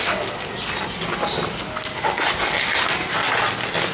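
Glossy pages of a thick photobook being turned by hand: a few faint paper swishes and rustles.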